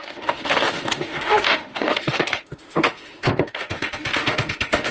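Kitchen knife cutting cherry tomatoes on a cutting board: scattered slicing sounds and knocks of the blade on the board, then fast, even chopping strokes from about two-thirds of the way in.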